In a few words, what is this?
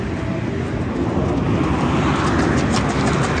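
horse hooves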